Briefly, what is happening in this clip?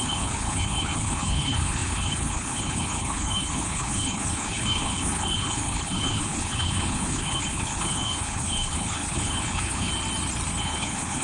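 DAF CF articulated truck reversing slowly, its diesel engine running low and steady while a high-pitched reversing alarm beeps at a regular pace.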